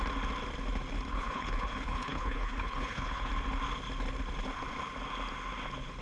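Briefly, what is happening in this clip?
DN iceboat's steel runners sliding over flat ice under sail: a steady rumble and hiss with a ringing tone, carried through the hull.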